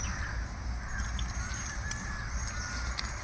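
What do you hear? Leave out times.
Outdoor rural ambience: small birds chirping and a crow cawing over a steady low rumble.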